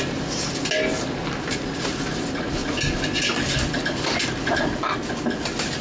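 Blue-and-gold macaw bathing in a metal basin, beating its wings in the water: irregular splashes, with water spattering against the tub.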